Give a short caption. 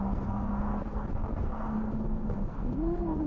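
1999 Honda Valkyrie F6C's 1500cc flat-six engine running at cruising speed, with wind rushing past.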